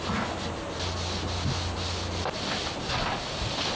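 Cloth rubbing wipe-on polyurethane onto a wooden bulkhead by hand: quiet, intermittent wiping strokes, with one sharp click about two and a half seconds in.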